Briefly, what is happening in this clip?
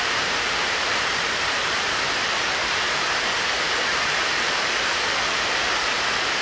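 A steady, even rushing hiss.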